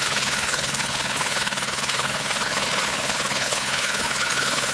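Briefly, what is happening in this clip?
Helicopter on the ground with its rotor turning, the turbine and rotor running steadily.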